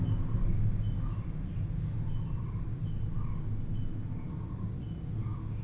Shuangxi Park, Taipei - In the Park
The park early in the morning, Sony PCM D50 + Soundman OKM II
信義區, 台北市 (Taipei City), 中華民國